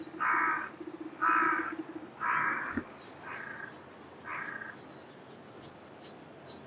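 Crow cawing five times, about once a second, the first three calls loud and the last two fainter, with short high chirps of small birds after them.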